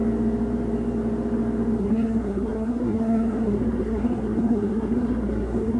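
Steady background hum of the room: a low drone holding two unchanging pitches, with no other clear sound.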